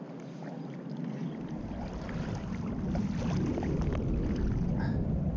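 Water sloshing and splashing around the legs of a person wading into a shallow river, with a low rumble of wind and movement on the body-worn microphone growing louder from about one and a half seconds in.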